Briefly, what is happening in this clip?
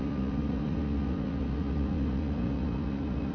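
Airbus A319 flight deck in the climb after a full-power (TOGA) take-off.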